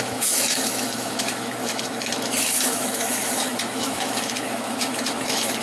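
Spatula stirring pieces of soy protein and Chinese broccoli in sauce in an enamelled pot: wet squishing and scraping, with sharper scrapes about a half and two and a half seconds in, over a steady low hum.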